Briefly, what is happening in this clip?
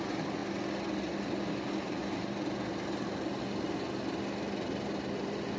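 Jersey Devil Coaster's lift hill running as a loaded train is hauled up it: a steady mechanical drone with a constant low hum.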